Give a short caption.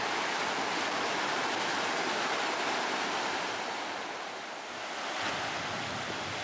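Sea surf breaking and washing on the shore, a steady rushing noise that rises and falls in slow swells, with wind buffeting the microphone now and then.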